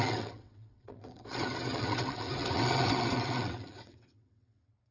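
DeWalt cordless drill running twice, a short burst and then a longer run, turning a socket on an extension down inside a washing machine agitator to back out the stripped agitator bolt. It stops about a second before the end.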